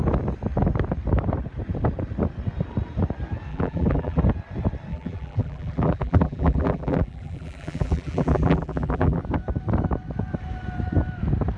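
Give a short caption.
Wind buffeting the microphone in gusts and thumps.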